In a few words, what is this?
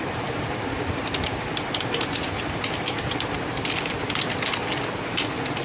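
computer keyboard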